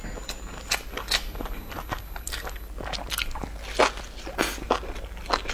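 Close-miked biting and chewing of a flatbread sandwich stuffed with sausages: a run of crisp crunches that grows denser and louder in the second half.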